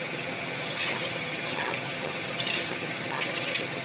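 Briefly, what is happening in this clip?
A dog nosing and pawing at a small wire-cage bird feeder on dry leaves.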